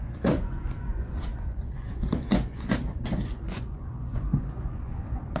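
Utility knife slicing along packing tape on a cardboard box, with irregular scraping clicks and taps as the blade catches and the box is handled.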